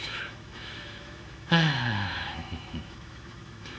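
Racing motorcycles idling on the starting grid. About two seconds in, one engine gives a sharp throttle blip, and its revs fall quickly back toward idle.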